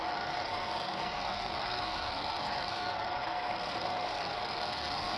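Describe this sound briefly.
Small high-speed rotary tool with a sanding disc running continuously while grinding sperm whale jaw bone: a steady whine over loud hiss.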